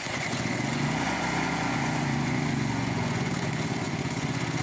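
Firman H07552 portable generator's single-cylinder engine starting on its electric starter and then running steadily, with a slight waver in pitch. It is running on natural gas through a conversion kit whose mixture screw is being adjusted.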